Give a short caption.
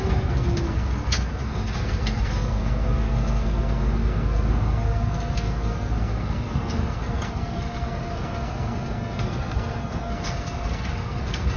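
A bus running along the road, heard from inside the cabin: a steady low rumble of drivetrain and tyres.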